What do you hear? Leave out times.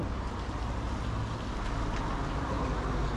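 Road traffic: motor vehicles running past on a town street, slowly growing louder.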